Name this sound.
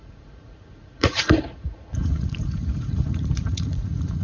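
campfire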